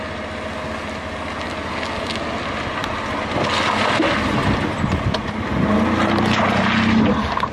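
Chevy Colorado ZR2 pickup's engine running low as the truck crawls over rough off-road ground, growing louder through the second half. Tyres crunch over rocks and brush in short bursts about four and seven seconds in.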